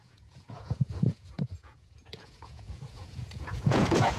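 Soft, scattered sounds of a bulldog nosing and pawing at a laptop screen, then a louder burst of hiss-like noise about three and a half seconds in.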